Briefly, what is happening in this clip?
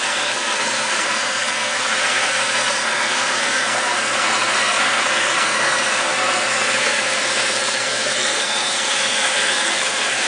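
Eastwood Versa-Cut 40 plasma cutter's arc cutting sheet metal on a CNC gantry: a steady hissing rush of the arc and compressed air.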